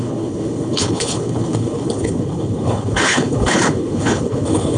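Thin plastic craft transfer sheet handled by hand as it is folded and peeled back: a light click about a second in, then two short rustles of the sheet around three seconds in.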